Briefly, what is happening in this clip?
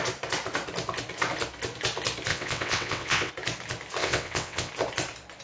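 A tarot deck being shuffled by hand.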